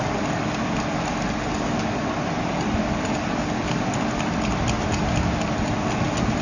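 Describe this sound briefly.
Small wire whisk beating a thick mayonnaise-and-cream mixture in a glass bowl, with light irregular clicks of the wires against the glass, over a steady low hum and hiss.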